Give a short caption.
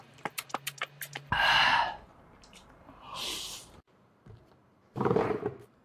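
Food-prep sounds one after another: watermelon chunks knocking into a glass blender jar.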